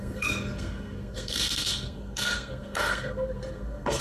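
Handling noise from small paper and plastic lantern parts: a few light clicks and taps, with a short rustle about one and a half seconds in.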